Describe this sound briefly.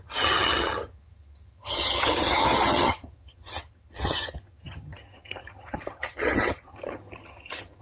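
A person eating hot, spicy ramen in fish-and-crab stew: a few long, airy slurps and breaths.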